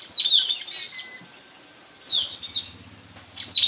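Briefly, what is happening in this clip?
Wild blue-rumped parrots (tanau) calling: clusters of quick, high, shrill chirps, with short pauses between the clusters.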